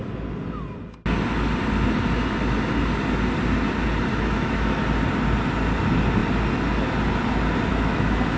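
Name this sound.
siren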